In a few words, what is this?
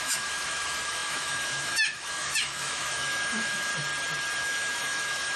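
hair dryer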